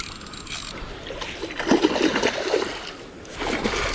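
A hooked fish splashing and thrashing in shallow water as it is reeled in on a spinning reel, the splashes loudest about two seconds in.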